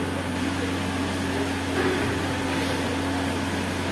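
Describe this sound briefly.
Steady hum of a wall-mounted electric fan running.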